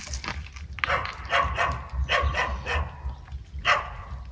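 A dog barking, a string of short, sharp barks.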